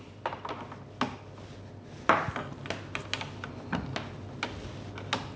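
Metal detector coil cable being wound around the detector's shaft by hand: irregular light clicks, taps and rubbing as the cable knocks and slides against the shaft.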